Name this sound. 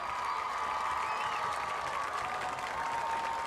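crowd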